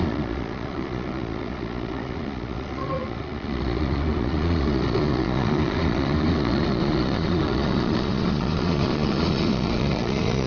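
2004 GMC T7500 dump truck's diesel engine pulling the truck away and past, getting louder about four seconds in and rising in pitch near the end as it speeds up. A short hiss right at the start.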